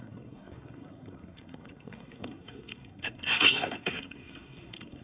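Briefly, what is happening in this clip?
Steady low drone of a small fishing boat's motor.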